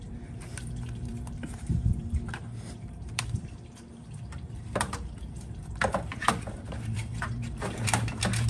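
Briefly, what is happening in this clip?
Engine oil dripping under the car.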